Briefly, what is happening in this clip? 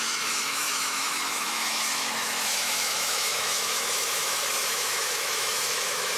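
Alcohol-fueled New Holland super stock pulling tractor's engine running steadily at the line.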